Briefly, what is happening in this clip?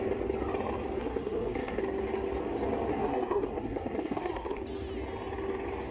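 A car's engine held at high revs through a burnout.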